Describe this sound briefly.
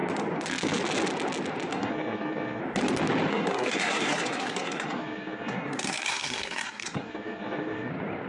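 Many aerial fireworks going off at once: a dense, continuous barrage of bangs and crackling.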